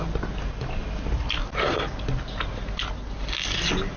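Close-miked eating by hand: wet mouth sounds, chewing and sharp, crisp bites of panta bhat, rice soaked in water, with a few crunches.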